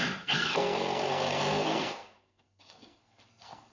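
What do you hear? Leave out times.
Cordless power drill running in bursts as slab wood trim is fastened to the wall: a flurry of clicks and short runs.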